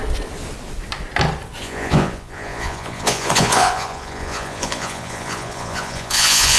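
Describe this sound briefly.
Bicycle drivetrain being handled and turned while the chain is shifted onto the big chainring: scattered clicks and knocks.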